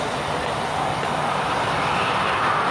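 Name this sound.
jet airliner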